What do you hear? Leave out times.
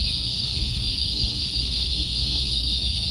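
Steady, unbroken high-pitched chorus of evening insects, with a low steady rumble underneath.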